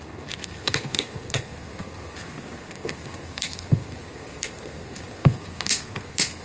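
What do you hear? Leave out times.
Sharp, irregular clicks and taps of a smartphone's plastic and metal parts being handled and pressed together by hand during reassembly.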